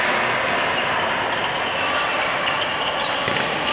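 Badminton play in a large sports hall: scattered sharp hits of rackets on shuttlecocks from several courts over a steady hall din, with faint voices.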